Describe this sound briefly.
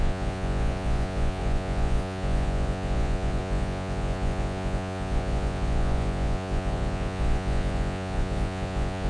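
Steady electrical mains hum picked up by the recording: a constant low buzz with its overtones, unchanging throughout.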